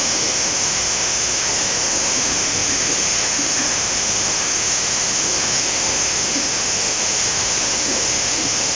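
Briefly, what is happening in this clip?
Water pouring steadily into a shallow pool from an inlet, an even, unbroken hiss.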